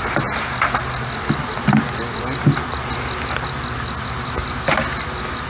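Honeybees buzzing faintly around an open hive as a freshly captured swarm settles in, over a faint, quick, evenly pulsing high note. A few short light knocks sound through it, the loudest about two seconds in.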